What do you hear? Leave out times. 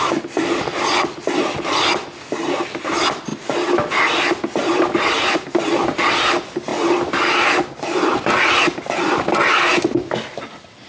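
Hand plane on a shooting board trimming end grain flush: quick repeated shearing strokes as the blade cuts and the plane slides along the board.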